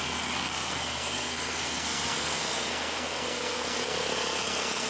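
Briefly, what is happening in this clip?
Vehicle engines running steadily on a hill climb: a heavily loaded cargo truck pulling uphill with motorcycles close behind, heard as a steady low drone under road noise.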